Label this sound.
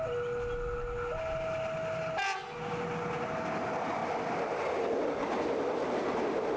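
train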